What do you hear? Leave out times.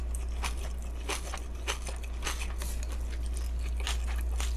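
Close-up eating sounds of cold naengmyeon noodles (yeolmu naengmyeon): wet chewing and mouth clicks.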